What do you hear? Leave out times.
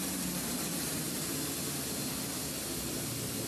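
Double vertical disc grinder running: a steady machine hiss and whir.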